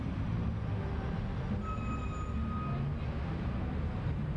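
Mexico City Metro train running with a steady low rumble, and a brief high whine from about two seconds in to three.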